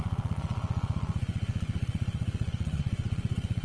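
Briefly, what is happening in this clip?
A loud, steady low hum, like an idling engine, with a few short, fainter mid-pitched sounds and sharp clicks over it.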